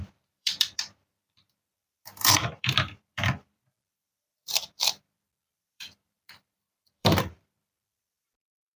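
Plastic toy knife and toy fruit knocking and clacking on a wooden cutting board as a play strawberry is cut apart and the knife is put down: about eleven short, crisp knocks, with a slightly longer, noisier sound about two and a half seconds in.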